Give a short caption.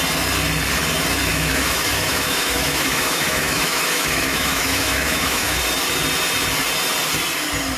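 A few sharp knocks and clinks.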